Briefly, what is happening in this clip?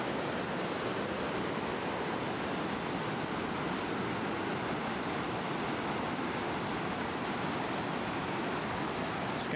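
Rushing river whitewater over rocks.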